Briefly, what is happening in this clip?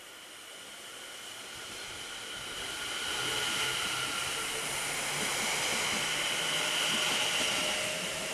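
London Overground Class 710 electric multiple unit running past, its electric drive giving a steady whine over wheel-on-rail rumble.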